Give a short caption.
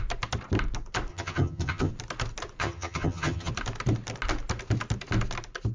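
Pencils drummed on a classroom table in pen-beat style.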